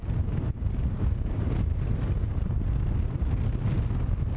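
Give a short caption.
Wind buffeting the microphone over the steady running of a Honda CB500X motorcycle's parallel-twin engine and road noise while riding at a steady speed, heavy in low rumble.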